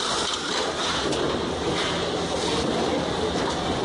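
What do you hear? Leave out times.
Semi-automatic carton taping machine running, a steady mechanical noise with frequent short clicks and knocks, with indistinct voices behind it.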